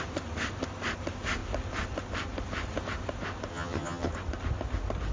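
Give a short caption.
Honeybees at an open hive being worked with a smoker: a rapid, irregular string of sharp clicks and taps.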